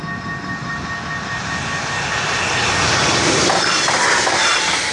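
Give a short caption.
Level-crossing warning bells ringing in a rapid pulsing rhythm as an express passenger train approaches and passes.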